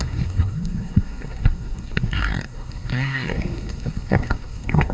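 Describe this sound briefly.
Sea water splashing and gurgling close to the microphone, over a steady low rumble, with scattered knocks and clicks.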